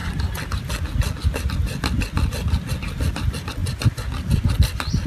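A hand-held hacksaw blade sawing through a PVC water pipe, rasping in short, rapid back-and-forth strokes.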